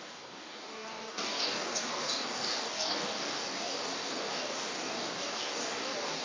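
Woodland ambience: a steady rushing hiss that jumps louder about one and a half seconds in, with small birds chirping repeatedly over it.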